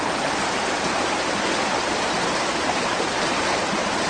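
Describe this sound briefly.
Franconia Brook, an ice-choked mountain brook, running with a steady, even rush of water.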